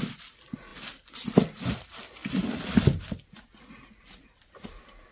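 Plastic bubble wrap crinkling and rustling in three bursts as gloved hands push it aside, with a few light clicks from small parts being handled.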